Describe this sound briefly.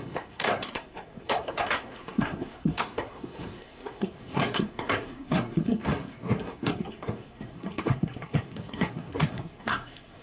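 Phillips screwdriver turning out the screws that hold the power supply in a Dell PowerEdge T110 II server's steel chassis, with irregular metal clicks, taps and rattles throughout.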